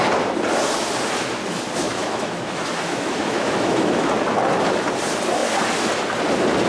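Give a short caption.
Swish and rustle of many taekwondo uniforms, with bare feet shuffling and landing on foam mats, as a group moves through a poomsae in unison. A few louder swishes come as the group blocks and kicks together.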